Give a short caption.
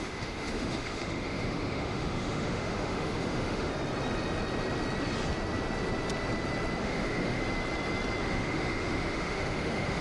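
2000 W e-bike's electric drive motor whining steadily under power, its pitch creeping slowly upward as the bike gains speed, over rushing wind and road noise.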